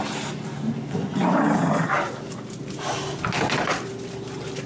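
Boxer dogs play-growling over a rope toy, in low rough spells, with a quick run of sharp clicks about three and a half seconds in.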